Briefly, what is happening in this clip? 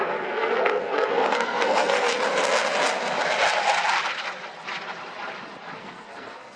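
Jet noise of a Eurofighter Typhoon's twin EJ200 turbofans as it flies a display pass.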